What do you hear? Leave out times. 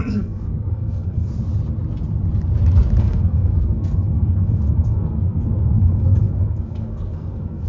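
Car driving along a road: a steady low rumble of engine and tyre noise, with scattered faint ticks and knocks.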